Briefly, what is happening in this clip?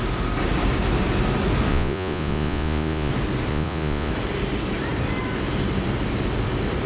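Subway train running through an underground station, with a steady rumble of wheels on the rails and faint high squeals coming and going from the wheels.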